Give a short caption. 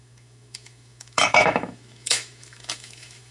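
A plastic-wrapped young coconut handled on a wooden chopping board: faint rubbing and scratching.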